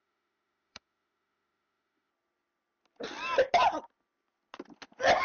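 A woman coughing and gagging on a mouthful of dry ground cinnamon that has caught in her throat. The coughing comes in two loud fits, starting about three seconds in, after a faint click about a second in.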